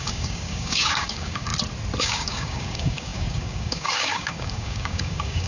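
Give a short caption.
Wet squelching and smacking of a hand and steel spoon turning fish through thick masala paste in a steel bowl, in irregular bursts.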